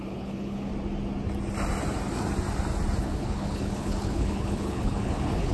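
Surf washing against shoreline rocks with wind on the microphone, growing louder from about one and a half seconds in, under a faint steady engine hum that stops near the end.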